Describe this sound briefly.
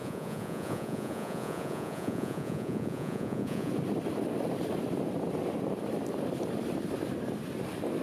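Steady wind noise on the microphone over the rush of water along the hulls of a sailing catamaran under way.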